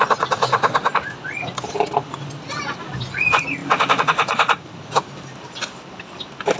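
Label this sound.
animal call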